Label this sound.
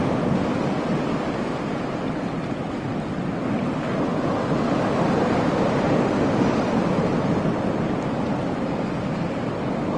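surf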